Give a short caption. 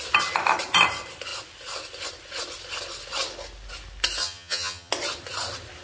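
A spatula stirring and scraping in a metal pan, with frequent sharp clinks of metal on metal. Under it runs a light sizzle from garlic frying in oil.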